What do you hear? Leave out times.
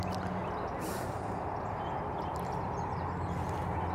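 A steady low hum over a faint even rush of background noise, with a few light clicks and knocks scattered through it.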